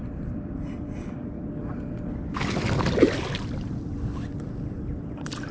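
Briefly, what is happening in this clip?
Water splashing and sloshing in several short bursts over a steady low rumble.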